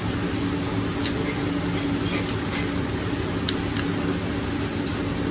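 A steady low mechanical hum with several fixed low tones, like a kitchen extractor or refrigeration unit running. A few faint clicks and taps fall between about one and three and a half seconds in.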